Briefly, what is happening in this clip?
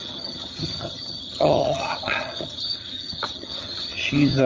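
Insects trilling steadily at a high pitch.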